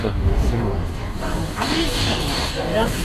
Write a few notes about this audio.
mittags in der koelner traditions bäckerei, verkaufsgespräche, tütenknistern, soundmap nrw - social ambiences - sound in public spaces - in & outdoor nearfield recordings